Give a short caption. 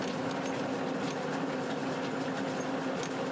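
Old rice mill running steadily.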